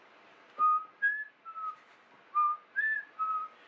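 A person whistling a short tune: two matching three-note phrases, each going low, high, then back to the middle, the second starting about a second and a half after the first.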